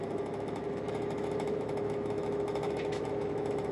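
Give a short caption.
Inside a New Flyer D60LFR articulated bus: its Cummins ISL 8.9L diesel and Allison B500R automatic transmission running under way.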